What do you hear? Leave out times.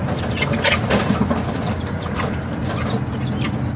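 Chickens chirping and clucking, a steady stream of short falling chirps.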